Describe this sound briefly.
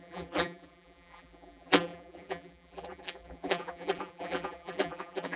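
Sheet-metal breaker panel cover and door being handled and fitted back onto the panel: a series of metallic clanks, clicks and rattles.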